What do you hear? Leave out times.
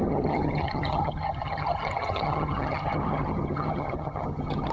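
Underwater sound of a freshwater pool heard from a submerged action camera: a dense, muffled rush of water with bubbling.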